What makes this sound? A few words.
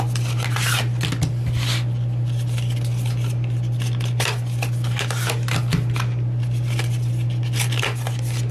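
plastic wrapper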